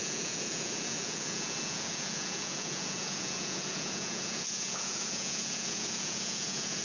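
Steady whirring, hissing machine noise from a two-torch automatic gantry beam welding machine running. It grows louder about four and a half seconds in.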